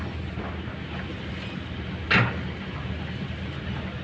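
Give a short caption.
Kobelco hydraulic excavator's diesel engine running steadily under load as the boom and arm lift.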